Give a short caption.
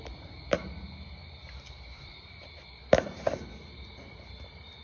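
Crickets trilling steadily at two high pitches, over a low rumble.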